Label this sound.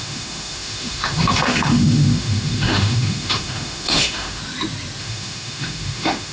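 cooking utensils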